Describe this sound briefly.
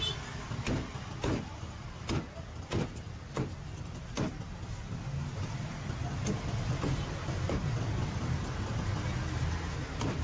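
Heavy cleaver chopping grilled pork feet through skin and bone on a thick wooden block: about sixteen sharp chops in uneven runs.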